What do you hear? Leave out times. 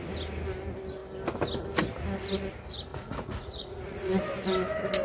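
Honeybees buzzing at an opened hive, broken by sharp knocks and scrapes as the hive's metal-clad lid and wooden inner cover are handled and lifted off.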